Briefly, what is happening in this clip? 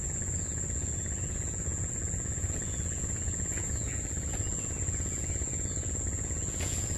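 An insect's steady high-pitched trill, with a low steady rumble beneath it and a few faint clicks.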